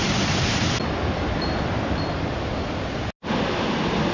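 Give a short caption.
Small rocky waterfall: white water pouring over boulders with a steady rush.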